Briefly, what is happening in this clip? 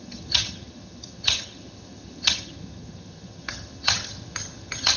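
Airsoft guns firing single shots: sharp, short snaps at irregular intervals, some in quick pairs.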